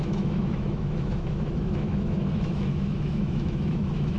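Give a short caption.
Wind rushing over an action camera's microphone on a mountain bike at about 30 km/h, mixed with the tyres rolling on a gravel road, with a few faint ticks of gravel.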